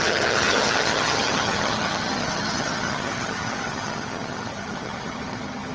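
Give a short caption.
A road vehicle passing close by on the street.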